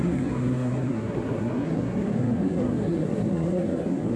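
Steady low engine drone that holds unchanged throughout.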